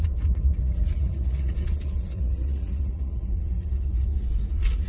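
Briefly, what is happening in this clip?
Car engine and road rumble heard from inside the cabin while driving slowly, with a few scattered clicks.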